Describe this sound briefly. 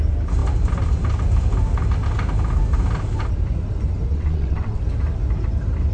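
Steady low rumble of the Pan Star Dream ferry's engines while under way, heard inside the ship.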